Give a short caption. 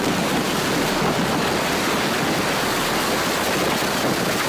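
Violent EF4 tornado wind and debris blasting the microphone.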